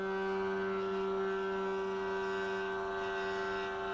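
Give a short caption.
500 W spindle on a 3018 desktop CNC router cutting a deep slot in wood.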